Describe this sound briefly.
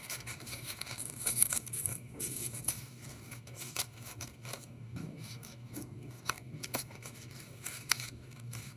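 Origami paper being folded and creased by hand: rustling and crinkling with many short, sharp clicks as folds are pressed flat.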